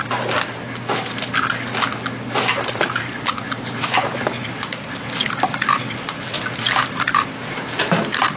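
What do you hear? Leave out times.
Raw eggs being cracked against a steel bowl, a run of short sharp clicks and taps.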